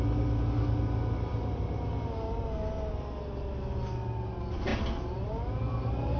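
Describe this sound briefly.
Solaris Urbino 18 IV articulated city bus with a DAF diesel engine and Voith Diwa 6 automatic gearbox, running under way. Its engine and drivetrain note rises and falls several times as the bus speeds up, shifts and slows.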